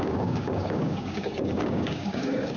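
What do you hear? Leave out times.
Steady rushing noise like running water, with a few short plastic clicks and knocks as the top-loading washing machine's top panel is lowered and closed.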